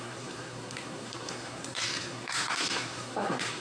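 A plastic water bottle being handled and drunk from: a few short clicks and crackles from about two seconds in, over a low steady room hum.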